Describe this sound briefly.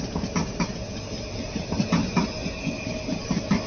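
A train passing, its wheels clicking in quick pairs and groups over rail joints, over a steady rumble and whine.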